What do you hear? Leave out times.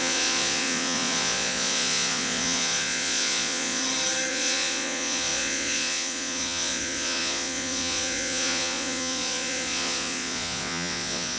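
Align T-Rex 600 nitro RC helicopter in flight: its glow engine and rotor blades make a steady high whine. The engine pitch dips briefly a few times as the helicopter is flown through manoeuvres.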